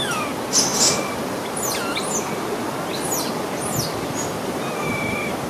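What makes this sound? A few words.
bird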